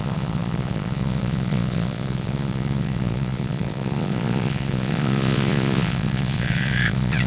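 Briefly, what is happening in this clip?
ATV engines running steadily at low riding speed, a constant low hum.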